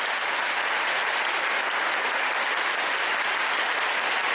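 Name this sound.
applause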